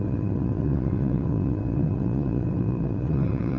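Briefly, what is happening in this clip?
Small sharp metallic clicks of tiny phone screws and a thin Phillips screwdriver clinking against the phone and the work surface. There are a pair of clicks.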